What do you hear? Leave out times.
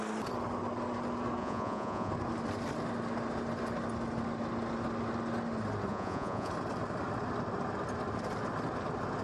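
A car driving fast on an open road, its engine and road noise loud and steady.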